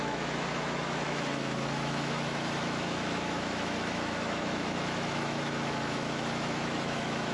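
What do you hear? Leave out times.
Toro Multi Force's engine running steadily while its front power broom sweeps icy snow off pavement, mixed into a dense steady whir.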